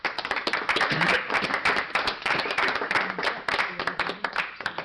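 Audience applauding the end of a talk: many hands clapping together, starting suddenly and dying away near the end.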